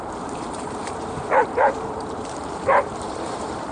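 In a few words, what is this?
dog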